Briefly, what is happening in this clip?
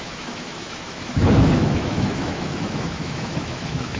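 Thunderstorm.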